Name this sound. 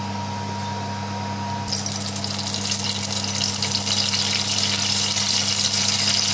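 frying oil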